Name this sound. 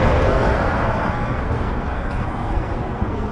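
road traffic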